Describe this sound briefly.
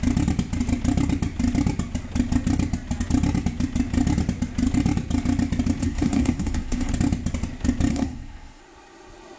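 Four-cylinder engine of a long-dormant VW running just after starting, with no intake piping fitted, so it runs rough.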